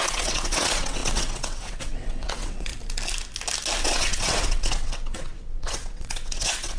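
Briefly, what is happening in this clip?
Foil trading-card packs being torn open and crinkled by hand.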